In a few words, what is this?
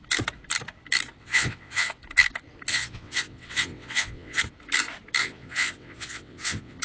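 ratchet wrench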